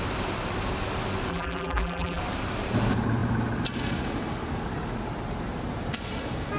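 Street traffic noise, a steady rumble and hiss with no voices. The noise changes character about three seconds in, and a couple of sharp clicks come later.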